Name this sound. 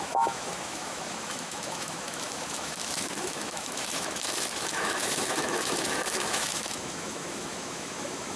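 plastic bag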